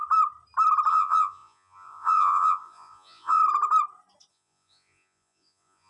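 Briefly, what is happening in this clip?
Zebra dove (local perkutut) cooing.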